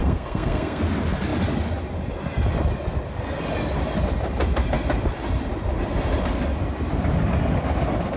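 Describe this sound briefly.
Railroad cars rolling past close by: a loud, steady rumble of steel wheels on the rails, broken by sharp wheel clicks.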